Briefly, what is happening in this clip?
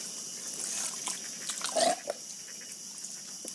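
Wet squelching and splashing of hands and feet in soft tidal mud as a wet cast net lies on it and shrimp are picked out. A few short squelches.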